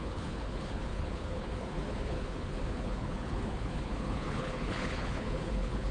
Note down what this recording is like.
shopping center in the afternoon, project: : resonanzen - neanderland - social ambiences/ listen to the people - in & outdoor nearfield recordings1